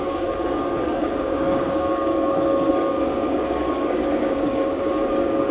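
Model Rhaetian Railway train running on a garden railway: a steady two-tone whine from the locomotive's motor and gears over a rolling rumble from the wheels on the track, getting slightly louder as the train comes closer.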